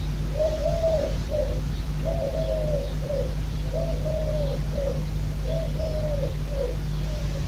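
A dove cooing, the same short phrase about four times, faint, over a steady low hum.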